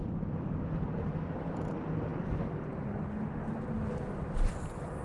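A fishing cast with a spinning rod about four and a half seconds in: a sudden swish, then the line hissing off the reel for under a second. Under it runs a steady low outdoor rumble.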